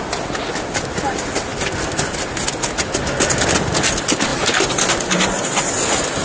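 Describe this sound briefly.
Hooves of a young Shire x Andalusian colt striking frozen, snowy ground as it moves round on a lunge line.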